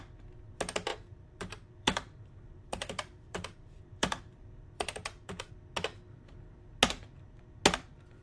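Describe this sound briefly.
Computer keyboard keys pressed one at a time.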